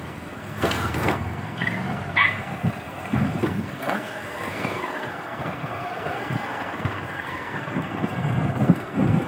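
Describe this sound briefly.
Motor two-wheeler riding along a street, heard from the rider's seat.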